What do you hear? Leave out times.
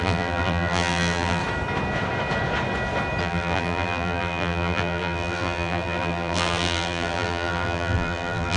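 Train rolling past, its wheels clicking over rail joints.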